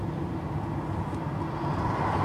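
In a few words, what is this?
car interior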